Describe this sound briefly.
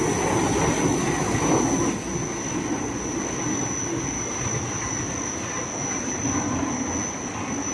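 Potato brush washing-and-drying machine running, with a steady high whine over its rumble.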